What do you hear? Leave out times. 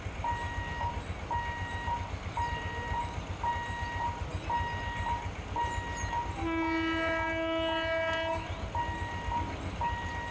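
An electric multiple unit local train sounding its horn as it approaches.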